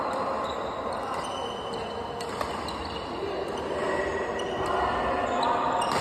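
Badminton rally: rackets hitting the shuttlecock in sharp, irregular smacks a second or more apart, echoing in a large hall over a steady background noise.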